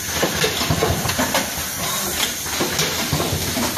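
Automatic card hot stamping machine running: a steady hiss with sharp clicks and knocks from its moving parts, several times a second at irregular intervals.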